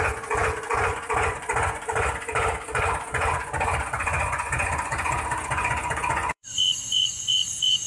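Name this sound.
cricket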